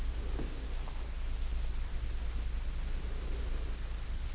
Roman Catholic church, Farna 9 street, Srem - bench wriggle
(binaural rec, please use headphones) recorded in an empty church. at the beginning just the ambience of the church, some noises from the street coming through the door. around one minute mark I started to move about on the wooden bench, pressing on it with my feet and arms. you can hear the crackle of the wood reverberated in the church. and rustle of my jacket. and my breathing. gain was set very high. (Roland R-07 + Luhd PM-01 bins)